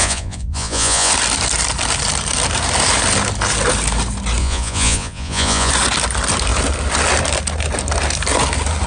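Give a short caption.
Tissue paper rustling and crinkling as it is unfolded and pulled off a pair of leather sandals in their shoebox.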